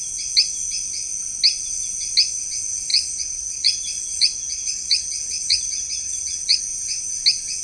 Rio Urubu, Amazonas, Brazil - Left bank forest at nightfall.
17h30 primary / secondary forest mixed.
Low impacted area (only walking trails).
Exact localization to be verified/updated.